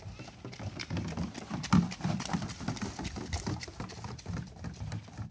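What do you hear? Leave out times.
A donkey's hooves on a gravel dirt road.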